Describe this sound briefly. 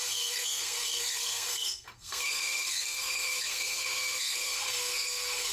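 Cordless drill whining steadily as it spins a cylinder hone inside a Lister D engine's cylinder bore, taking the roughness off the bore. It runs in several long stretches with short stops between.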